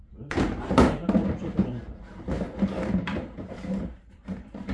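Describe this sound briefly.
Plastic poultry drinkers being handled and set down on a plastic tray.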